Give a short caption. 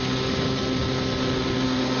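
Kawasaki 650SX stand-up jet ski's two-stroke twin engine running at a steady throttle under way, with a hiss of water spray off the hull.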